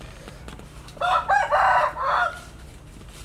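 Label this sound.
rooster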